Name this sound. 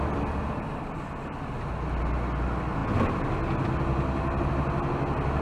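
truck engine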